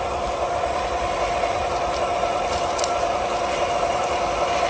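Engine of a radio-controlled model Caterpillar D9 crawler tractor running steadily with an even pitched hum as it crawls along towing a loaded log trailer, with faint clicks from the tracks.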